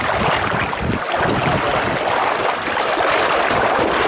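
Shallow surf washing and splashing at the water's edge, with wind on the microphone.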